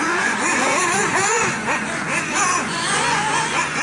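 1/8-scale RC buggies racing, their small engines revving up and down in overlapping rising and falling whines as they go around the track, over a steady low hum.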